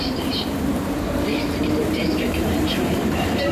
london, victoria station
recorded july 18, 2008.
London, Greater London, UK